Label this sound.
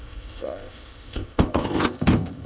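string trimmer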